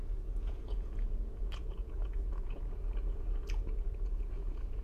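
A person chewing a mouthful of thin-crust pizza, with two short sharp clicks partway through.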